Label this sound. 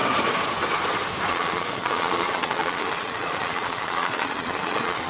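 train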